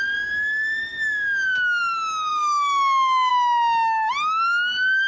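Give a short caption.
Road traffic noise.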